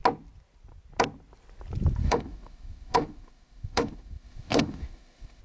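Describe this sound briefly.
Machete chopping into a dry, dead tree trunk.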